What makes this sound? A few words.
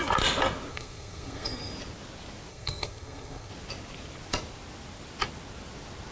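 air rifle trigger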